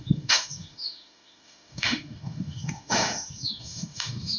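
Scattered scuffs and knocks with a low rumble, and a few faint, short bird chirps.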